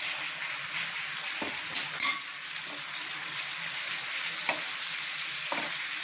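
Hot oil and spices sizzling steadily in a frying pan with curd just poured over them, with a few sharp knocks against the pan, the loudest about two seconds in. Near the end a wooden spatula starts stirring the curd, with light taps on the pan.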